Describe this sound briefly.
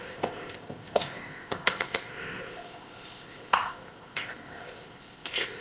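Light, scattered clicks and clinks from handling a brown glass fragrance-oil bottle and its pipette over a plastic jug of soap batter, with soft room tone in between.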